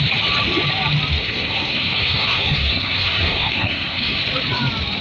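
Seaside ambience: a steady wash of small waves at the shore, with indistinct voices of people in the background.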